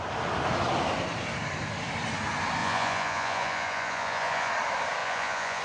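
Intercity passenger train hauled by an EP07 electric locomotive passing at speed: a steady rushing of wheels on rails that swells about half a second in and eases slightly near the end.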